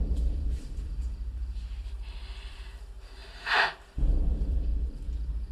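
Low, pulsing rumble of a horror-film score drone, with a short breathy burst about three and a half seconds in.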